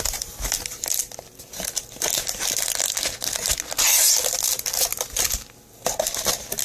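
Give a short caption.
Cardboard Bowman's Best trading-card mini box being torn open by hand, its wrapper crinkling. Irregular rips and crinkles.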